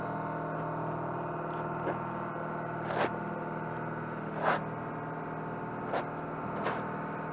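A machine running steadily nearby: an even hum made of several steady pitches, with a few brief sharp sounds over it, the loudest about three and four seconds in.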